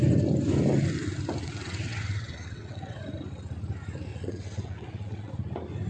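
Road traffic: motorcycle and car engines running and passing close by, loudest in the first second and then a steadier rumble.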